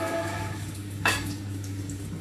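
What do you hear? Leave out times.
Raw crabs being cut and cleaned at a stainless steel sink: scattered knocks and clicks of a knife and crab shells on a plastic cutting board.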